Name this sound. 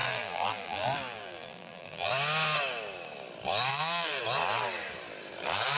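chainsaw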